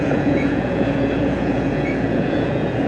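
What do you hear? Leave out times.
Freight cars of a CSX intermodal stack train rolling past close by: a steady run of wheel-on-rail noise and rattle, with a few thin steady tones from the wheels over it.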